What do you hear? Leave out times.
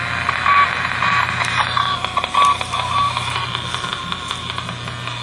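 Spirit box radio scanner sweeping through stations: continuous static and a low hum with fast clicking.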